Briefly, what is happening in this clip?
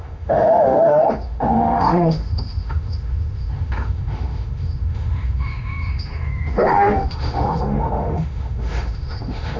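Two dogs, a Rhodesian Ridgeback and a smaller white dog, play-fighting with long, wavering growl-howls.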